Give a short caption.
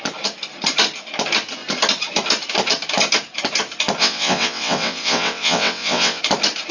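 Speed bag being punched in a fast, steady rhythm.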